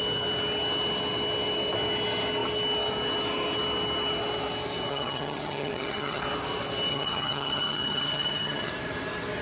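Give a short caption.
Vacuum cleaner running steadily with a faint high whine, sucking dust off a refrigerator's condenser coils.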